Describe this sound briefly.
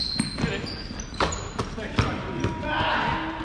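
Basketball bouncing on a hardwood gym floor during play, an irregular series of thuds, with players' voices ringing in the large gym.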